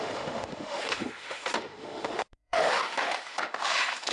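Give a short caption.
Skateboard wheels rolling over concrete and asphalt, with many sharp clacks of the board striking the ground. It comes as several short clips, and the sound cuts out for a moment between them.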